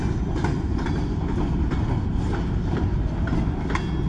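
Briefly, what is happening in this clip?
A long string of covered hopper freight cars rolling past: a steady rumble of steel wheels on rail, with irregular sharp clicks and clacks from the wheels and a few brief, faint metallic rings.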